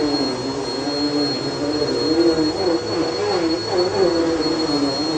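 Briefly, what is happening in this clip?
Upright bagless vacuum cleaner running while pushed back and forth over a rug: a steady high whine over a lower hum that keeps wavering up and down in pitch.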